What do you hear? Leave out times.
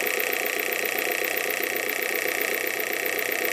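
A distributor test bench's electric motor spins a rebuilt Ford Model A distributor, with a fast, even ticking as it fires.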